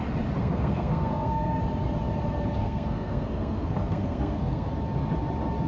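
Kawasaki C151 metro train running at speed, heard from inside the carriage: a steady rumble of wheels on the rails, with a thin high whine that fades in and out.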